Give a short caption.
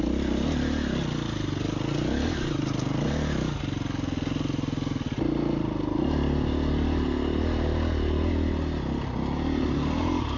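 Husqvarna TE300 two-stroke dirt bike engine running under constantly changing throttle while riding a rutted trail, its note rising and falling.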